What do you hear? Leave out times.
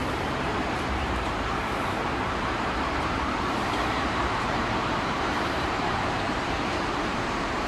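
Steady hum of distant road traffic.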